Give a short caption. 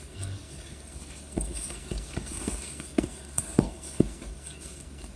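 Hands mixing and kneading a stiff cookie dough in a stainless steel bowl, with soft squishing and scattered light clicks and knocks against the bowl.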